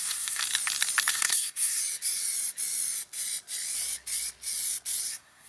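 Aerosol spray-paint can spraying a motorcycle wheel rim: a steady hiss for about two seconds, then a series of short bursts of roughly half a second each, stopping shortly before the end.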